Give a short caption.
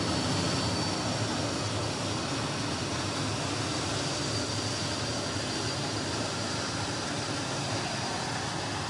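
Concorde's Olympus 593 turbojet engine running on a ground test.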